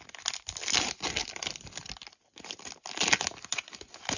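Crinkling and tearing of a Pokémon booster pack's plastic wrapper as it is ripped open and handled, an irregular crackle that stops a little before the end.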